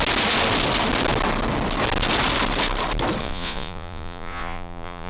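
Loud, steady road and engine noise of a car driving, heard inside the cabin through a dashcam microphone.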